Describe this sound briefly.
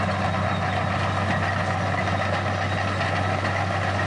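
Komatsu bulldozer's diesel engine running with a steady, unchanging low hum.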